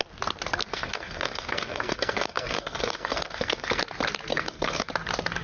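A small group of people clapping: irregular individual claps, several a second, that begin abruptly and stop near the end.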